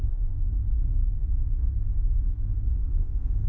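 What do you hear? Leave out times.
Vehicle driving up a rough gravel mountain road: a steady low rumble of engine and tyres on gravel.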